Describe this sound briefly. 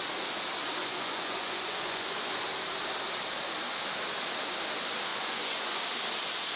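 A waterfall's steady, even rush of falling water.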